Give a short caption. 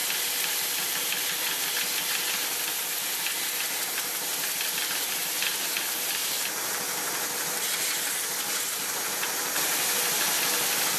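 Belt sander running, with a steady tone under a constant hiss, as small pieces of reclaimed ash are pressed against the moving sanding belt.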